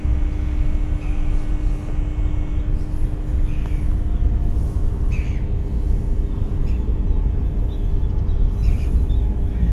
Kopli, Tallinn, Estonia - transformer hous
Transformer drone with trams, trains, birds and distant thunder. Soundfield mic, stereo decode
Harju maakond, Eesti, 9 July 2011, 16:15